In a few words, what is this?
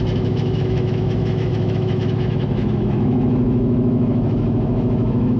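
truck engine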